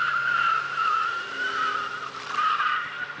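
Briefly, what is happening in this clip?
A Toyota Celica's tyres squealing as it corners hard, with its engine running underneath.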